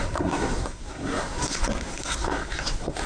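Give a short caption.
Shaved ice topped with matcha powder being bitten and chewed: continuous crunching made of many small sharp clicks, bite after bite.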